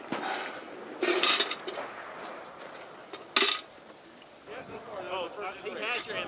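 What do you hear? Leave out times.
Rifle shots on a firing range.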